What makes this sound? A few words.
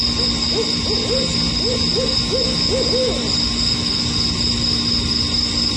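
owl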